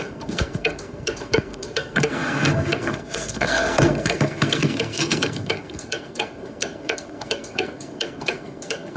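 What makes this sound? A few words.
clock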